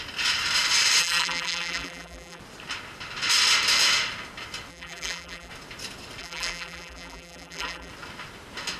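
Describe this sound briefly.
Thin sheet metal of a roll-up stove pipe rattling and crinkling as it is unrolled and formed into a tube.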